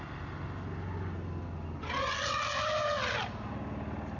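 An African elephant calf trumpets once, about two seconds in: a loud, brassy call lasting about a second and a half. It is an excited call during rough play.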